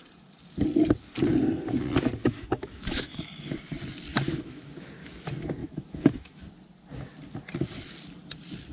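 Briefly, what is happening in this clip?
Fishing from a small boat: irregular low slaps of water against the hull, mixed with scattered sharp knocks and clicks of rod-and-reel handling.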